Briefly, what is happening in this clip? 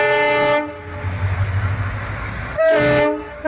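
Indian Railways diesel locomotive sounding its air horn as it approaches slowly: a short toot, a long blast, another short toot.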